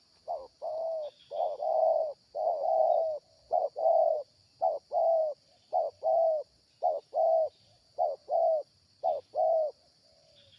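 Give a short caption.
Spotted doves cooing.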